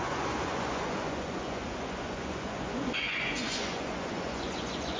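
Steady ambient rush of city background noise, with a short burst of bright clinks about three seconds in and a quick run of faint ticks near the end.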